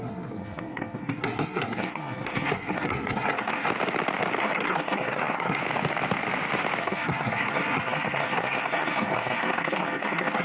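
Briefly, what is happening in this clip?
Fireworks display in a dense barrage: aerial shells bursting with many sharp bangs in quick succession over a continuous wash of noise.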